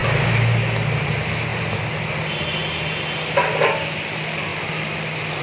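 Steady hiss of a gas stove burner flame with a light sizzle as a marinated paneer tikka skewer roasts directly over it, a low hum underneath. A couple of brief clicks come about three and a half seconds in and again near the end.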